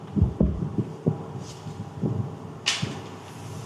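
Chalk writing on a blackboard: an irregular run of soft taps and knocks as the chalk strikes the board, with a brief scraping hiss about three seconds in.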